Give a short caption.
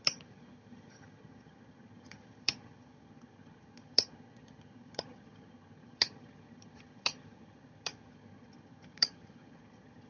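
Flintknapping: sharp clicks of flakes popping off the edge of a stone Clovis point as a hand-held flaking tool is pressed and struck along it against a leather hand pad.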